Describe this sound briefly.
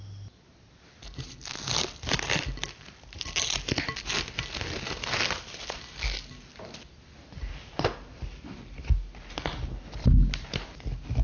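Bread dough worked by hand: soft, sticky dough squeezed and torn apart in a glass bowl.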